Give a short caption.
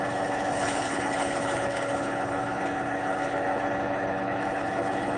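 Wood lathe running with a steady motor hum while a hand-held gouge cuts the spinning wooden mortar blank, adding an irregular scraping hiss of shavings coming off.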